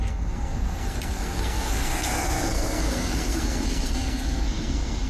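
Steady low engine rumble of an idling truck heard from inside its cab, with a noisy wash that swells a little in the middle.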